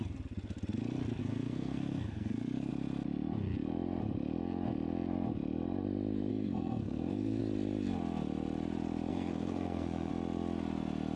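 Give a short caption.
PitGang 140XD pit bike's single-cylinder four-stroke engine running under way, its revs rising and falling with the throttle.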